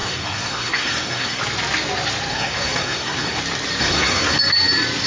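Noodle broth simmering and bubbling in a wok, with a sharp metallic clink about four and a half seconds in.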